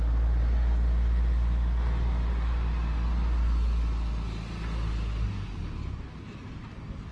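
A motor vehicle's engine running close by: a low, steady rumble that fades away about four and a half to five and a half seconds in, leaving quieter street noise.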